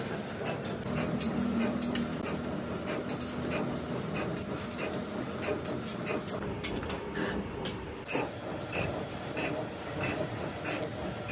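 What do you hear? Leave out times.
Metalworking shop noise: machinery running steadily under frequent sharp metallic clicks and knocks.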